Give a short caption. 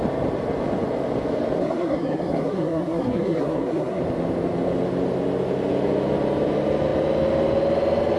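Motorcycle engine running at road speed under wind noise.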